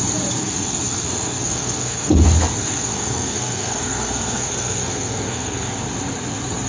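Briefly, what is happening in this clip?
Hot oil sizzling steadily around a stuffed dough pastry deep-frying in a small iron kadai.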